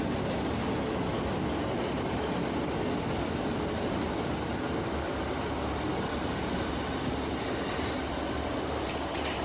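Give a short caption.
A Northern Class 150 Sprinter diesel multiple unit running slowly alongside the platform, with a steady rumble of engine and wheels.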